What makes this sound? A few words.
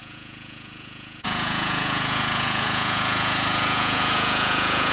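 generator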